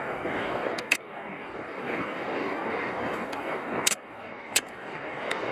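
Mountain bike rolling fast down a dirt trail, heard from the moving bike: a steady rush of wind on the microphone and tyre and trail noise. It is broken by sharp knocks from the bike hitting bumps, a loud one about half a second in and two more close together about three and a half seconds in.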